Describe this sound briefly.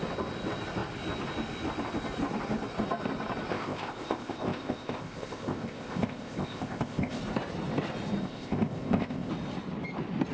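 Passenger cars of a steam train rolling past, with a steady rumble and wheels clicking over the rail joints.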